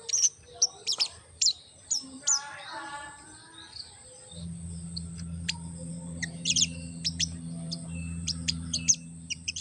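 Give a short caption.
A caged sogon, a sunbird, giving sharp, high 'cuit cuit' chirps in quick bursts, with short pauses between the runs.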